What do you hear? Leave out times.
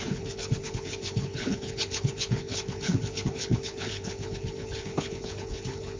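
A silicone spatula stirs dry granulated sugar in a granite-coated nonstick saucepan, making a faint gritty scraping in quick, irregular strokes as the sugar is heated for caramel. A faint steady hum runs underneath.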